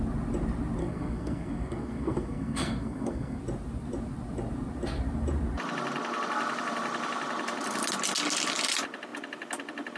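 Small plastic makeup compact and brush being handled: a quick cluster of light clicks and taps about seven and a half seconds in, over otherwise near-silent room tone with a faint tick or two.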